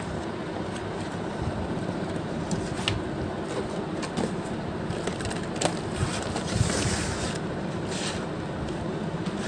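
Cardboard medicine boxes and paper being handled and set down on a table: scattered light taps and clicks, with short rustles a little past the middle, over a steady background hum.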